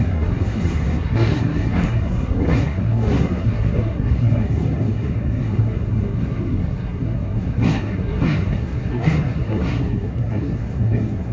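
Freight cars of a Norfolk Southern train rolling slowly by: a steady low rumble, with wheels clicking over the rail joints, the clicks often coming in pairs as each car's trucks cross.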